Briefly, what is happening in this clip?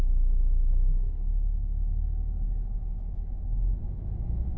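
Temsa Safir Plus coach's diesel engine running under load, heard from inside the passenger cabin. Its low rumble swells and eases several times as the coach pulls away and changes speed, with a faint high whine rising and falling over it.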